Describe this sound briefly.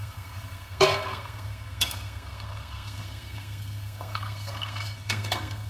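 Peanuts sizzling as they finish frying in hot oil in an iron kadai, with a steel slotted skimmer scraping and knocking against the pan as they are scooped out.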